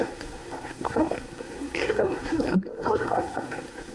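Muffled water sounds picked up by a camera held underwater: irregular gurgling and sloshing with scattered short knocks.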